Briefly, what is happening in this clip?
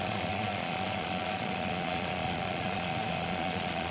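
Industrial sewing machine (model 1335M) running steadily as it stitches a mattress foundation cover.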